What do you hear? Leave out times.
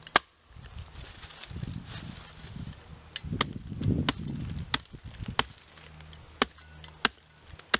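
Sharpened blade edge of a Schrade folding shovel chopping into a birch log.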